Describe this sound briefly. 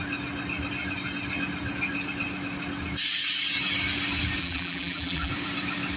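Diesel switcher locomotive idling with a steady engine drone.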